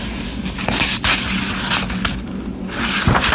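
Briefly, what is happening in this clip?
Paper pages of a service manual being turned, rustling in two bouts with a few sharp snaps of paper.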